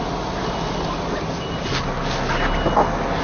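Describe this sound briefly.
Lorry's diesel engine running steadily while the truck reverses.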